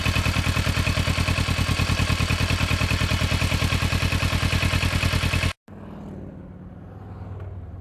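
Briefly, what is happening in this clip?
Motorcycle engine running steadily on the move, mixed with wind noise.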